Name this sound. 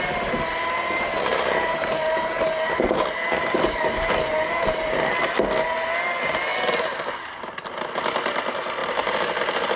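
hand mixer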